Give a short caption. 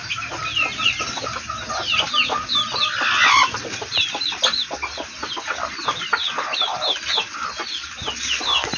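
Helmeted guineafowl calling: a rapid run of short repeated calls.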